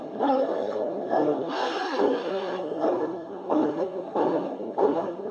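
LGB G-scale model train running on its track, with a rhythmic pulse repeating about every half second.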